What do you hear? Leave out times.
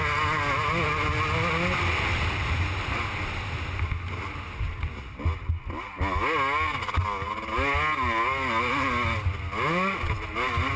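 Motocross bike's engine, heard close up from the rider's helmet, revving up and easing off again and again as it is ridden around a dirt track.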